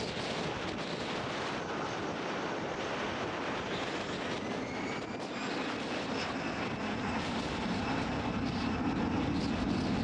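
Jet engines of an easyJet Airbus A320 running at high power as it rolls down the runway, with a faint rising whine and a low rumble that grows louder toward the last few seconds. Wind buffets the microphone throughout.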